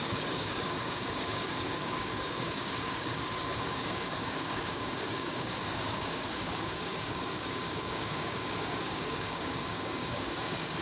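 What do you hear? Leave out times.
Turbine helicopter running steadily on the ground with its main rotor turning: a constant high-pitched turbine whine over a loud, even rushing noise.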